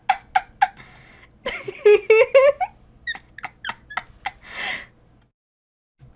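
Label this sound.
laughter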